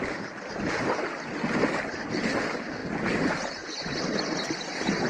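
River water rushing and sloshing, with wind buffeting the microphone, rising and falling in level.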